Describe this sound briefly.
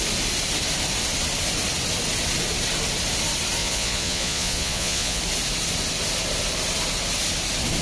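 Touchless automatic car wash machine: a low motor hum.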